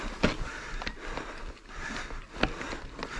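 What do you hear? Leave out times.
Mountain bike rolling over a rocky trail: a steady run of tyre noise with frequent sharp knocks and rattles as the bike goes over stones.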